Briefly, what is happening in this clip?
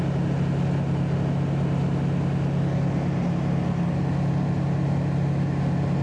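Ultralight aircraft's engine and propeller running steadily in flight, heard from inside the cockpit as a low, even hum.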